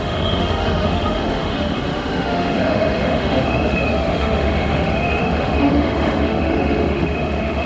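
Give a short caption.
EMD GP60 diesel locomotive rolling slowly past, its two-stroke V16 engine running low and steady.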